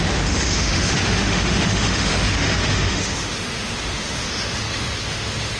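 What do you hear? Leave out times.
Small birds singing, with short high chirps and a couple of rapid trills, over a steady rushing noise of a shallow stream and a low rumble.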